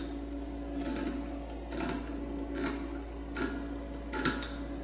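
Scissors snipping through doubled T-shirt cotton, about five short cuts roughly one a second.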